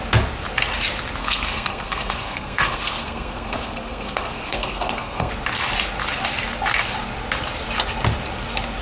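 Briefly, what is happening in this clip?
Thick batter being stirred in a plastic mixing bowl: faint, irregular clicks and taps, with a few sharper knocks.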